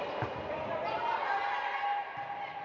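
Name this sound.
whistle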